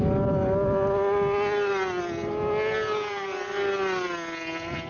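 Racing motorcycle engine at high revs passing at speed, its high pitch wavering up and down and drifting lower as the bike pulls away; it grows quieter near the end.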